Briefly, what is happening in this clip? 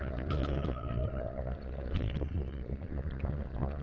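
Mountain bike running down a dirt trail: wind rumbling on the camera's microphone over the rattle of the bike and the rolling of the tyres.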